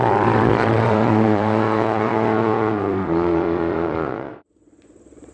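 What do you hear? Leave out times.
Loud motorcycle engine running at high revs.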